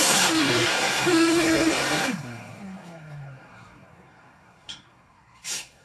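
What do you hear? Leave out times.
Table saw running and crosscutting a board to length, with a steady motor hum under the cutting noise.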